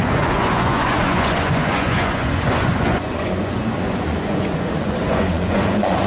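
Street traffic and the rumble of trams: a modern low-floor tram passing, then, after a cut, an old W-class tram approaching on its rails, with a few sharp clicks near the end.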